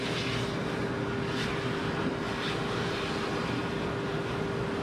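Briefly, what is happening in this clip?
Forced-air dog grooming dryer running steadily: a motor hum with a steady tone under a rush of air from the hose.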